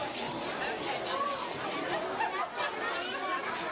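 Many voices talking over one another, a steady babble of crowd chatter with no single voice standing out.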